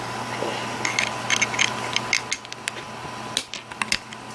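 Small plastic clicks and taps of Lego bricks being handled and pressed onto the build, in quick irregular clusters with a few sharper snaps in the second half.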